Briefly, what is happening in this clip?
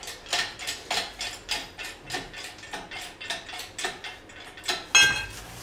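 Engine crane and its chain and load leveler being worked as they take up a hanging engine's weight.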